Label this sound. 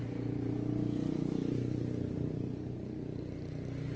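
vehicle engine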